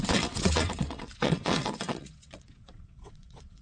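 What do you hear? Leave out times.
A freshly caught jack being handled on a plastic fishing kayak, knocking and thumping against the deck.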